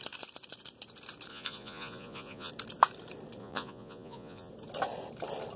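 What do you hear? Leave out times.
Handling noise: a run of soft clicks and rustles.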